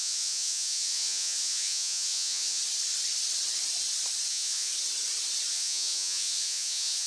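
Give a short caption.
A dense, steady chorus of cicadas in the summer woods, a continuous high-pitched drone.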